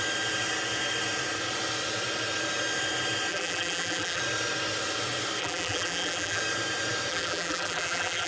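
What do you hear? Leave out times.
Handheld craft heat gun running steadily, its small fan blowing hot air over wood cutouts to dry the chalk paste on them.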